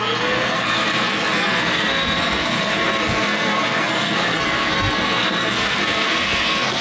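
Vacuum cleaner switched on, its motor rising to speed in about half a second and then running steadily, with air rushing through a narrow flat mini-vac attachment nozzle as it sucks lint out of a sewing machine's bobbin area.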